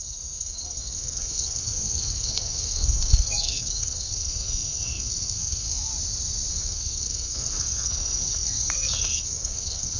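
A loud, steady, high-pitched chorus of insects, crickets or cicadas, shrilling without a break, over a low rumble that swells twice.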